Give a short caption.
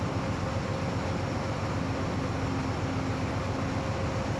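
Amtrak passenger train standing at the platform, running with a steady mechanical hum and a held low tone.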